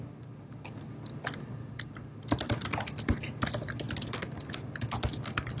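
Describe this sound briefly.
Typing on a computer keyboard: a few scattered keystrokes.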